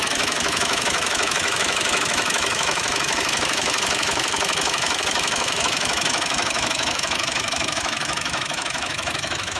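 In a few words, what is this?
tractor engine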